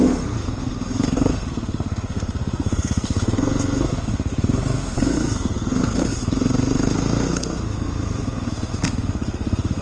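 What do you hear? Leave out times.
Enduro dirt bike engine working along a rocky forest singletrack, its revs rising and falling with the throttle and pulsing steadily at low speed in between. Scattered sharp clicks and cracks come from stones and brush under and against the bike.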